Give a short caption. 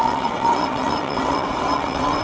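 Electric dirt bike cruising at a steady speed: a steady motor whine that wavers slightly in pitch, over a rushing noise.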